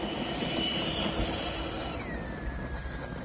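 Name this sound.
RC jet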